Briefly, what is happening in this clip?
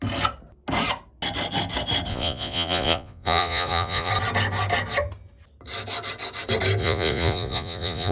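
Steady rush of a charcoal forge fire.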